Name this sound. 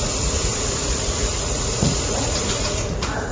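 hiss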